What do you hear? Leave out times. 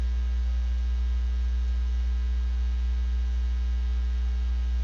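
Steady low mains hum with fainter, higher steady tones above it, unchanging, picked up by the recording.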